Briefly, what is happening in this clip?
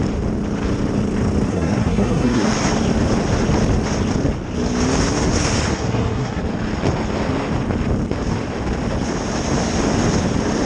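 Sherco SE-R 300 two-stroke enduro motorcycle engine running under way.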